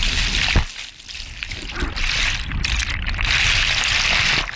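Churning white water over a kayak-mounted camera that is under the surface. There is a sudden lull about a second in, then the rush of water builds again.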